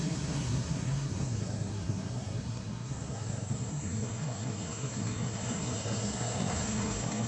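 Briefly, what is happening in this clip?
Steady outdoor background noise like road traffic, with people's voices talking in the background.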